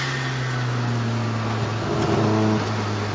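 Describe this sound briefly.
Drift car's engine running at low, steady revs, its pitch sinking slightly.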